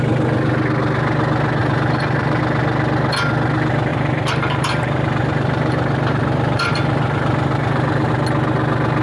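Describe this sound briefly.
Compact tractor engine idling steadily.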